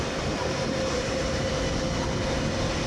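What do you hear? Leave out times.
ÖBB Cityjet electric multiple unit pulling into the station.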